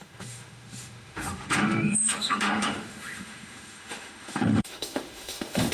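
Steel school locker being opened and handled: a string of metal clicks and knocks, with the loudest sharp knocks about four and five seconds in.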